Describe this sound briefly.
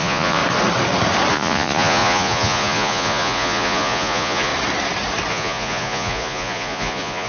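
Standard gauge tinplate electric toy trains running on three-rail track: a steady rumble and clatter of metal wheels on the rails.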